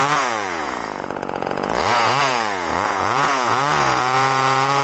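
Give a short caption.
Poulan Micro XXV two-stroke chainsaw making test cuts through dry, rock-hard locust.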